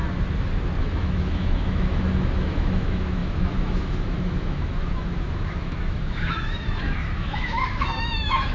仁愛兒童公園, Banqiao Dist., New Taipei City - in the Park
in the Park, Traffic sound, Child, sound of the birds